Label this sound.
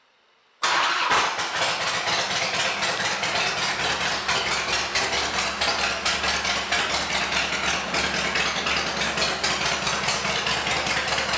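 motorcycle engine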